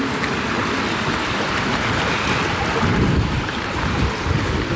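Wind rushing over the microphone: a steady noise, with heavier low buffeting from about three seconds in.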